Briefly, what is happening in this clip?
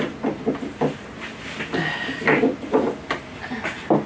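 An artificial pine wreath and its decorations being handled on a craft table: rustling with a few sharp clicks and taps.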